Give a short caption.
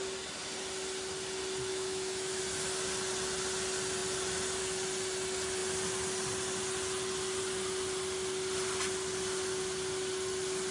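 Vacuum cleaner running steadily through a steam vacuum nozzle, a constant rushing hiss with one steady hum.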